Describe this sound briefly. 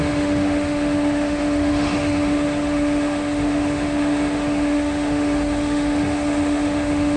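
Hydraulic power unit running steadily to work a test cylinder: an even, unchanging hum-whine at one pitch.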